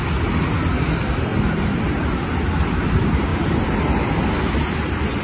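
Steady road traffic noise from the road below: a continuous low rumble of engines and tyres with a hiss over it, no single vehicle standing out.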